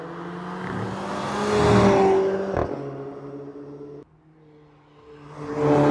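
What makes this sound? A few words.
car engine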